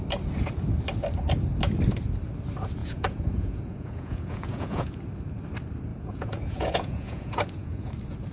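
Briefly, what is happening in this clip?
Wrench working a 10 mm bolt loose on a mower's fuel pump mount: scattered, irregular sharp metal clicks and taps.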